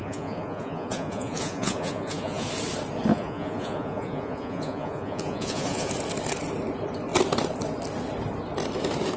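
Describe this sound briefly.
Small craft knife slitting packing tape along the seams of a cardboard box: scattered scrapes, clicks and crackles of tape and cardboard over a steady background hum.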